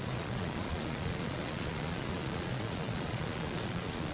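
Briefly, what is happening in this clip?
Sea surf breaking over and washing among rocks on a rocky shore, a continuous rushing with gentle rises and falls as the waves come in.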